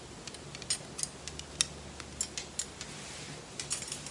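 Light metallic clicks and clinks of a metal bracelet being fitted and handled on the wrist: about a dozen short, sharp ticks at irregular intervals, with a small cluster near the end.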